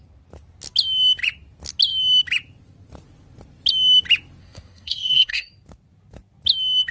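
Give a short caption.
Caged ashy tailorbird singing.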